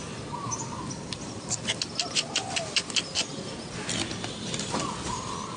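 A rapid run of about a dozen sharp, high-pitched animal chirps, about seven a second, starting about one and a half seconds in and lasting about a second and a half.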